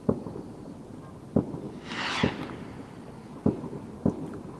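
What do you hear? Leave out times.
Firework rockets: a string of sharp, fairly distant bangs.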